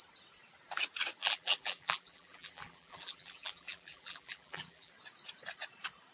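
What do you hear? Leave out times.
Steady high-pitched insect chorus, with scattered clicks and scrapes from a trowel and hands working wet cement onto a cement flowerpot.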